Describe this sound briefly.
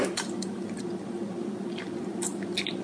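Wet mouth clicks and lip smacks from someone swallowing and tasting a mouthful of thick chocolate syrup: about eight short, sharp, sticky clicks at uneven intervals. A faint steady hum runs underneath.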